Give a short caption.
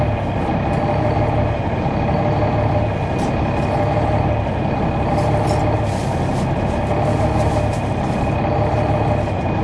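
Caterpillar C-9 ACERT diesel engine of a 2004 Neoplan AN459 articulated bus, heard from on board, running steadily. A higher whine wavers up and down at a regular pace over the drone, with a few faint clicks.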